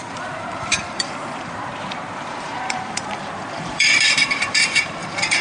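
Kitchen handling noises over faint room tone: a couple of light clicks about half a second in, then a burst of sharp clicks and clinks lasting about two seconds, from hands working a dough mixture in a stainless steel bowl and handling ingredients beside it.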